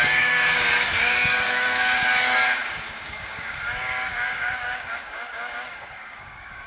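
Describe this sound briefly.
2006 Arctic Cat Sno Pro 440 snowmobile's two-stroke engine revving hard as the sled pulls away, its pitch rising.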